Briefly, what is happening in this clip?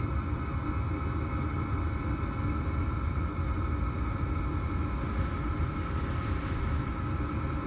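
Chinese diesel parking heater running just after start-up, heard at its exhaust: a steady low rumble with a faint steady whine above it, while the excess diesel burns off as smoke.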